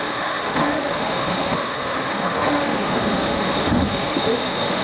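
Bäderbahn Molli narrow-gauge steam locomotive standing and hissing steam, with a few irregular clicks and knocks.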